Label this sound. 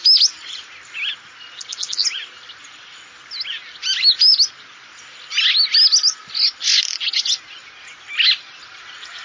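swallow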